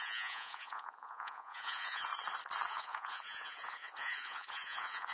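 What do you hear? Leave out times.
A spinning fishing reel working in bursts.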